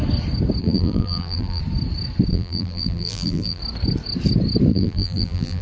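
A cricket chirping in an even, steady rhythm of short high-pitched pulses, over a low, irregular rumbling that comes and goes.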